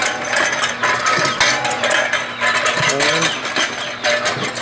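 Homemade percussion well-drilling machine running: its shaft and pulley wheels turn while a freewheeling arm is pushed round by an angle bar, giving irregular metallic clanks, clicks and rattles.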